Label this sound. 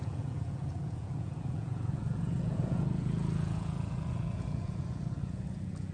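vehicle engine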